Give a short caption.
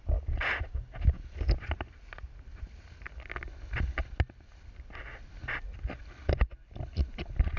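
Inflatable banana boat being towed fast across choppy water: wind buffeting the camera microphone as a heavy low rumble, with many irregular sharp slaps and splashes of water against the tube.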